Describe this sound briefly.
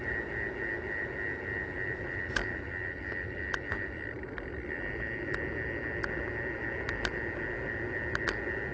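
On-board sound of a road bicycle rolling on tarmac: a steady high buzz, typical of a freewheel hub ratchet while coasting, over tyre and wind noise.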